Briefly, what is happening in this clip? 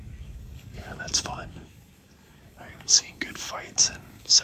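A person whispering a few hushed words, with sharp hissing 's' sounds.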